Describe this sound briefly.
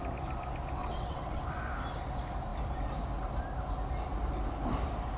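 Wild birds calling throughout: repeated harsh calls mixed with high chirps, short downward-sweeping notes and brief trills, over a steady low hum.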